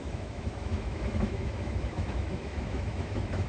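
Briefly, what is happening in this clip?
Narrow-gauge steam train running, with a steady rumble and clatter of wheels on the rails.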